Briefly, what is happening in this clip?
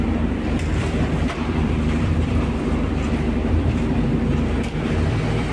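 A large diesel engine running steadily, a constant low drone with several steady hum tones and a fast low pulse.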